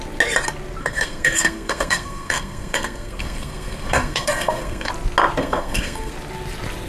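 Sliced onions sizzling in hot ghee and oil in a steel wok, just tipped in and being stirred with a steel spatula that scrapes and clinks against the pan many times, irregularly.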